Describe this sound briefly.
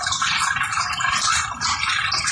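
Aquarium water bubbling: a steady stream of air bubbles and moving water breaking at the tank's surface, a faint continuous fizz of many tiny drips and pops.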